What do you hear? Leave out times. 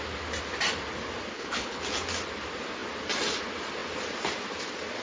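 Packaging crinkling and rustling in short irregular bursts as wrapping and tape are pulled off oil-container bottles by hand.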